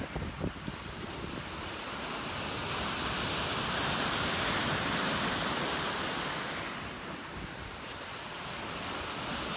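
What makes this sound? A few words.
breaking wave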